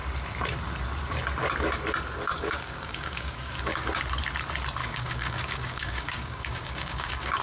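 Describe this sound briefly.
Faucet water running into a bathroom sink while wet soapy hands rub and squeeze a small piece of Play-Doh soap, with scattered short wet squelches and splashes.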